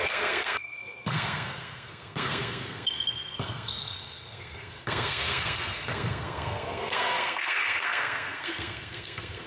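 Volleyball rally in a large sports hall: several sharp hits on the ball that echo around the hall, with players' voices calling and short squeaks of shoes on the court floor.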